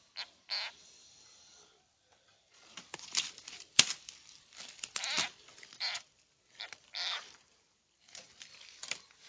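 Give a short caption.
A frog seized by a snake, giving repeated short distress cries in irregular bursts, mixed with dry leaves crackling and rustling as they struggle.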